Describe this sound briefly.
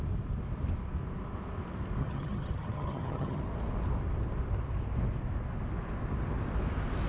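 City traffic heard from a moving vehicle: a steady low rumble of engine and tyres on the road.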